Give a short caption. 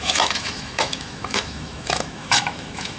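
A metal spoon clicking against a bowl: eight or nine sharp taps at uneven intervals, from scooping pounded herb paste onto the fish.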